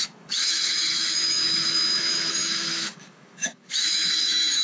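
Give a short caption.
Cordless drill/driver running in bursts.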